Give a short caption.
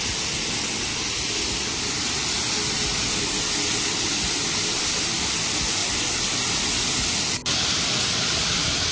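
Steady rushing of a small waterfall pouring into a pool.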